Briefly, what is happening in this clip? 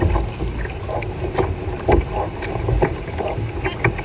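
Paddling a Libra sea kayak: paddle blades dipping and splashing in rhythm and chop slapping against the hull, over steady wind noise on the microphone. A few louder low thumps stand out.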